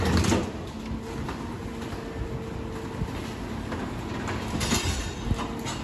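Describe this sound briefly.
Mack rear-loader garbage truck with a Leach body running with a steady hum, while wheeled steel dumpster carts of demolition debris are rolled up and tipped into the hopper, clattering and knocking.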